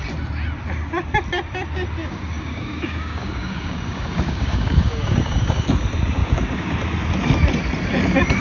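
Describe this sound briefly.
Whine of an SC10 4x4 RC truck's Castle brushless electric motor as it tows a loaded wagon away.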